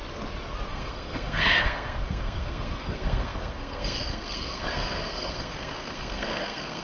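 Wind rumbling on an action camera's microphone while riding a bicycle along a paved path, with tyre noise and road traffic passing alongside.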